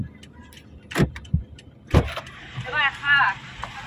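Two sharp clunks about a second apart, from a car door being handled, followed by a brief voice.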